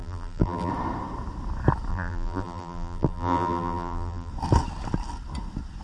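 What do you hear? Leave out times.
Scuba diver's breathing heard underwater through the camera housing.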